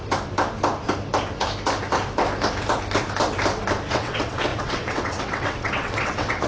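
An audience clapping. One close pair of hands claps steadily at about four claps a second, and the applause thins out near the end.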